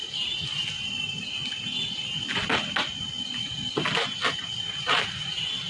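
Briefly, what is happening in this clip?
A steady high-pitched insect drone, with scattered sharp clicks and knocks coming at irregular intervals.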